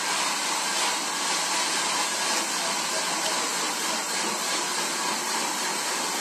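A steady rushing hiss, like a fan or blower, that switches on abruptly just after the start and holds at an even level.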